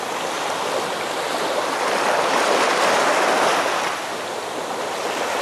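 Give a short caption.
Sea waves breaking over shore rocks and washing up a sandy beach.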